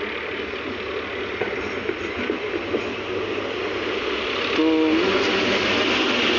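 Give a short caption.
Indian Railways multiple-unit passenger train approaching and passing close by, its wheels rumbling and clattering on the rails, growing louder as the coaches go past.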